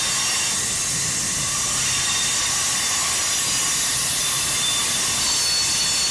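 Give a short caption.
Double-stack intermodal well cars rolling past at track side, giving a loud, steady rush of steel wheels on rail. Thin high-pitched squealing tones run through it, typical of wheel flanges grinding on a curve.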